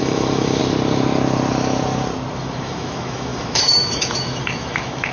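A passing road vehicle's engine hums steadily and fades out about two seconds in. About three and a half seconds in, a disc strikes the metal chains of a disc golf basket with a loud ringing jangle, followed by three light metallic clinks.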